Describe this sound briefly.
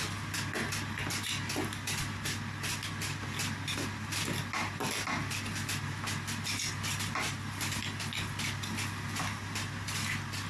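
Metal spoon scraping and clinking against a cooking pot while stirring cooked rice.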